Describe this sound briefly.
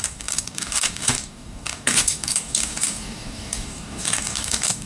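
Foil wrapper of a small Oreo biscuit packet crinkling in the hands while it is snipped open with scissors: a dense run of sharp crackles broken by two short lulls.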